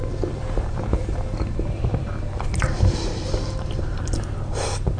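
Close-miked chewing: a mouthful of mashed potatoes and meat cutlet being chewed, with small wet mouth clicks and smacks and a few short hissy bursts.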